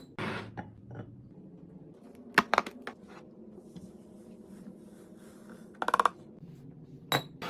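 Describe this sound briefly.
A string of clicks, clatters and rustles. Small hard candy beads are scooped and poured into a glass jar, laundry detergent pods are tipped from a crinkly plastic pouch into a glass jar, and a metal lid is screwed onto a glass spice jar.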